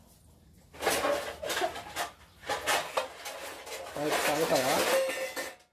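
Steel pots and plates clattering as they are handled in a metal basin, in bursts starting about half a second in, mixed with indistinct voices.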